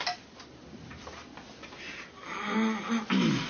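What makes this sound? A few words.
throat clearing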